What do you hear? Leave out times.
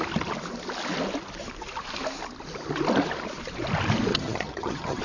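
Kayak paddle strokes.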